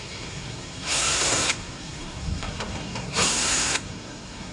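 Cordless drill/driver spinning in two short bursts, about two seconds apart, backing screws out of a computer tower case.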